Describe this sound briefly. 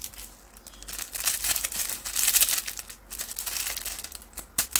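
Foil seasoning sachets of instant mi goreng crinkling as they are handled and snipped open with scissors.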